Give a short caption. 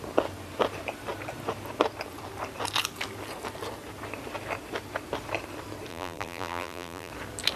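Close-miked eating sounds: irregular crisp crunches of a puffed white kerupuk cracker mixed with wet chewing of rice and sambal.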